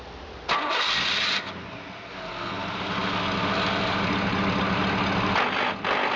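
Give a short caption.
A car engine starting.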